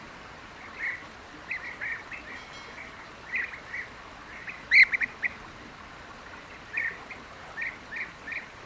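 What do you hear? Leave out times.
Several European bee-eaters calling: short calls scattered irregularly throughout, often in quick clusters of two or three.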